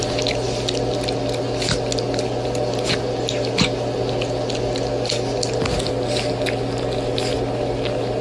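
A pug chewing and licking: irregular mouth clicks over a steady low hum.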